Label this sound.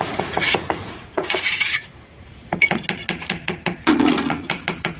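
tile tapping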